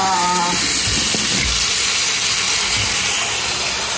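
Single-handle bathroom sink faucet running, a steady stream of water splashing into the basin.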